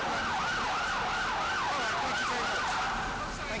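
An emergency vehicle siren in a fast yelp: a falling sweep repeated about three times a second, fading out near the end.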